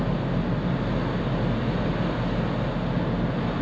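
Steady rush of wind across the open deck of a ferry under way, with the low, even drone of the ship's engines and funnel running beneath it.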